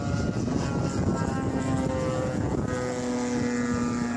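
Yak 54 aerobatic plane flying overhead, its engine and propeller making a steady, loud drone. The pitch shifts lower about three seconds in as the plane passes.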